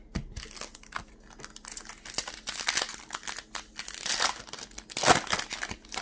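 Foil wrapper of a Pokémon card booster pack being torn open and crinkled by hand as the cards are pulled out: a run of rapid, crackly crinkles, loudest about five seconds in.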